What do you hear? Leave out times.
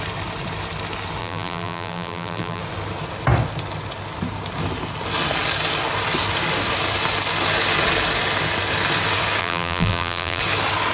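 Shredded chicken sizzling and frying in a pot while it is stirred with a wooden spoon.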